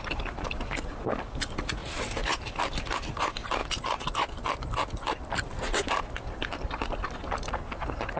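Close-miked mouth sounds of someone eating braised pork hock: wet lip smacks and chewing clicks, coming thick and fast through the middle.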